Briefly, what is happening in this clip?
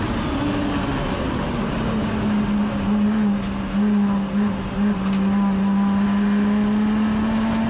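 The Rotrex-supercharged BMW M54B30 inline-six of an E46 330i, heard from inside the cabin, pulling hard with revs climbing.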